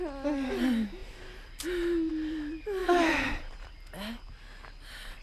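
Women groaning and sighing wordlessly from the exertion of a hot uphill walk: several drawn-out moans, some sliding down in pitch.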